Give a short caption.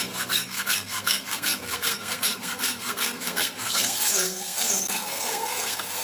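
A hand tool rasping and rubbing across wood in quick, repeated strokes.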